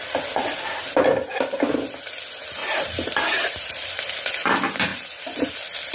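Sliced onions and green chillies sizzling in hot oil in an aluminium pressure cooker, stirred with a wooden spoon, with irregular knocks and scrapes of the spoon and a knife against the pot.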